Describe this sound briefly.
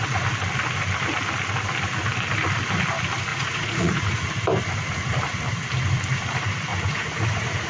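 A pan of chicken-feet and vegetable soup simmering, with a steady fine bubbling crackle.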